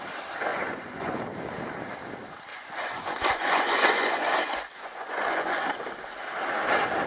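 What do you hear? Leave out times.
Snowboard edge scraping across hard-packed snow through a series of turns, each turn a swell of hiss.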